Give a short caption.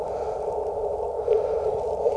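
Receiver hiss of the 40-meter band from an Icom IC-705 transceiver's speaker. It is held to a narrow pitch range by the radio's CW filter and grows gradually louder.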